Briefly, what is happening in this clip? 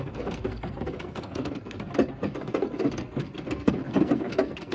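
Rain falling on a parked Mercedes car, heard from inside the cabin: a dense, uneven patter of drops.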